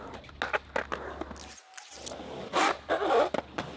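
Skateboard on a quarter pipe: a few sharp clacks of the board and wheels in the first second, then a louder scrape about three seconds in as the board slides along the coping, followed by more clacks.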